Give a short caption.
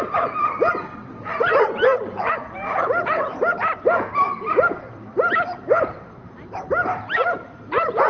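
Sighthounds barking and yipping in quick succession, the barks coming thick and fast with hardly a pause.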